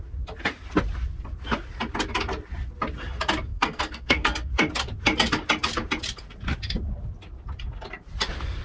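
Hand ratchet wrench clicking in quick runs of clicks, stroke after stroke, as bolts are worked loose from the tractor's front bolster; the clicking comes thickest past the middle and thins out near the end.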